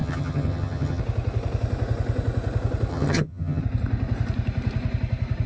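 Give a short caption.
Motorcycle engine running steadily on the move, a low, fast-pulsing hum. A few sharp clicks and knocks sound over it.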